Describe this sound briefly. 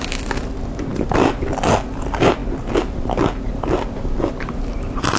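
A bite into crisp toast topped with roasted bone marrow and parsley salad.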